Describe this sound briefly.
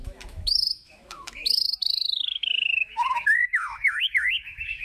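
White-rumped shama singing a varied run of whistled phrases that swoop up and down, with a quick series of repeated notes and sharp clicks between phrases.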